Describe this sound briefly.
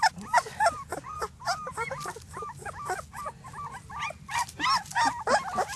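Very young puppies whimpering and squealing: many short, high-pitched cries in quick succession, overlapping.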